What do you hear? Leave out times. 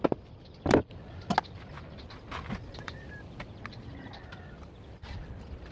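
Sharp knocks and clacks of tools and plywood being handled: a cordless drill and a plastic concealed-hinge jig set down on a plywood cabinet top and a plywood door moved.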